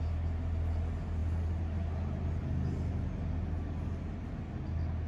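A steady low rumble, swelling a little through the middle and easing near the end.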